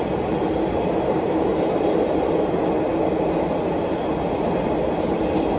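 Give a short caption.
Interior noise of an MBTA Orange Line Hawker Siddeley 01200-series subway car under way: a loud, steady rumble of wheels on rail, with a faint steady hum running through it.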